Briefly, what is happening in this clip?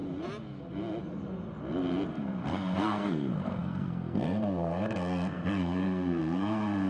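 Several motocross bike engines revving hard, their pitch rising and falling again and again with throttle and gear changes.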